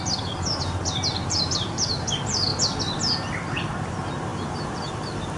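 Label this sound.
parakeet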